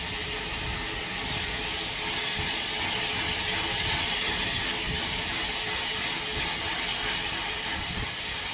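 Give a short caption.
Battle of Britain class steam locomotive 34067 Tangmere pulling away with its train: a steady hiss of steam over the rumble of the train.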